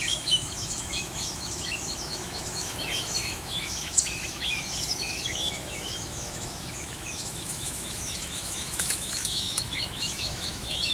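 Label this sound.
bird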